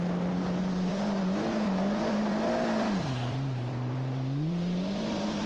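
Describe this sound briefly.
Yamaha GP1800R SVHO jet ski's supercharged four-cylinder engine running hard under way.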